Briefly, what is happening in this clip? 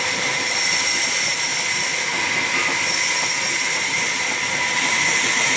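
Large sawmill band saw running and ripping through a log lengthwise.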